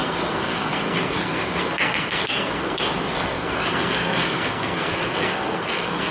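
Chalk drawing on a blackboard: a run of quick short scratching strokes, with a few sharp taps of the chalk against the board a little past the middle, then longer scraping strokes with a high hiss near the end.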